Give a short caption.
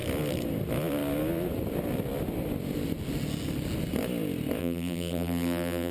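Yamaha motocross bike's engine ridden hard around a dirt track, revving up and dropping back over and over.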